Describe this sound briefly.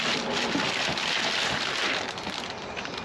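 Cardboard shipping box and a plastic-wrapped radiator being handled: irregular rustling, scraping and crinkling of cardboard and plastic, with a few sharp knocks as packing pieces and the box are moved about.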